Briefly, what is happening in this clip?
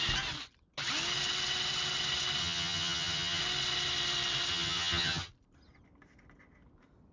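Cordless drill boring through a solar panel's aluminium mounting bracket into the van's sheet-metal roof.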